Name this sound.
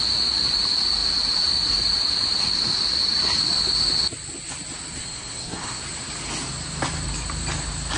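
insects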